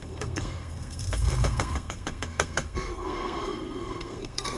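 Scattered light metallic clicks and clinks as a brass pistol case is handled at a Hornady Lock-N-Load AP progressive reloading press, with a soft low thump about a second in.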